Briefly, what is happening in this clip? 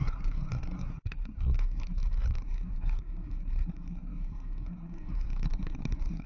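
Loud wind buffeting and rumbling over the microphone of a bike-mounted action camera moving at speed along a mountain road.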